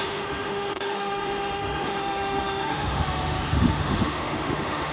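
Flatbed tow truck's winch and hydraulics running with a steady mechanical whine over a low rumble, with a few low knocks about three to four seconds in.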